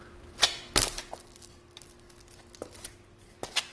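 A few short, sharp metallic clicks and knocks as a steel bolt-on trailer hitch and its hardware are handled and positioned under the vehicle. The loudest comes about a second in, and a faint steady hum runs underneath.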